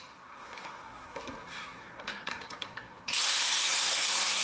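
Cordless electric ratchet running for about two seconds, starting about three seconds in, spinning out a bolt on the engine's oil cooler bracket. A few light clicks come before it.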